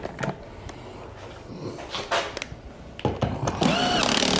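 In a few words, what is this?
impact driver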